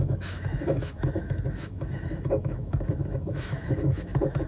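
Ballpoint pen writing on a sheet of paper: a quick run of short, irregular scratching strokes as words are written out.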